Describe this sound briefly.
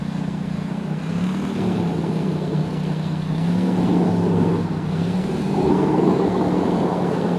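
Argo eight-wheel amphibious ATV's engine running as it drives on a gravel road.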